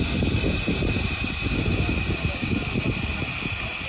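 John Fowler & Co. steam ploughing engine standing in steam, with a steady hiss of steam. A run of low, irregular thumps and knocks comes over the hiss during the first three seconds.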